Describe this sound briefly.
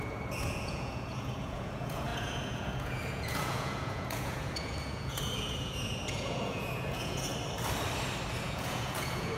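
Badminton doubles rally: irregular sharp racket strikes on the shuttlecock mixed with frequent short high squeaks of court shoes on the court floor.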